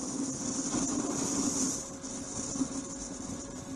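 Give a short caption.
Motorcycle engine running with wind rushing over the handlebar-mounted camera while riding.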